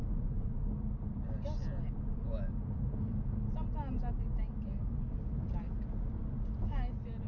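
Steady low road and engine rumble inside a moving car's cabin, with a few short snatches of voice over it.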